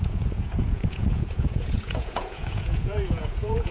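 Canyon Grail gravel bike rolling over a rough dirt trail, heard from a handlebar-mounted camera as a dense, uneven low rumble with jolts and rattles, plus wind on the microphone. A voice speaks faintly over it in the second half.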